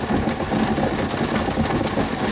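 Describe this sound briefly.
Heavy rain drumming steadily on a car's roof and windows, heard from inside the car as a dense, even patter.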